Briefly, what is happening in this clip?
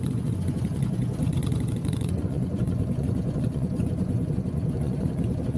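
Kawasaki Ninja 400 parallel-twin engine running under way, a steady engine note sinking slightly in pitch as the rider eases off.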